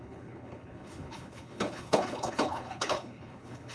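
A paintbrush working thick acrylic paint: four or five short scrubbing strokes in quick succession near the middle.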